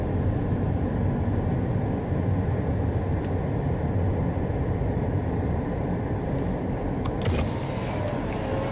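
A car rolling slowly, heard from inside the cabin: a steady low engine and road rumble, with one sharp knock about seven seconds in.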